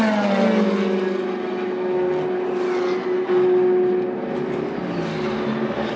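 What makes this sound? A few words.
race car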